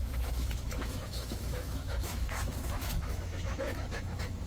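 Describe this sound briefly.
A dog panting while tugging on a braided rope toy, with scattered small clicks and scuffs throughout.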